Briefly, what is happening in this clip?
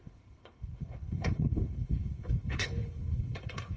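Ratchet socket wrench clicking in short, irregular runs as it turns the belt-tensioner bolt that pushes a plate compactor's engine back.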